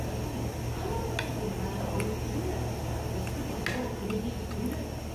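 A few sharp clicks, the loudest about three and a half seconds in, from metal chopsticks against each other and the plate while eating, over a steady low hum.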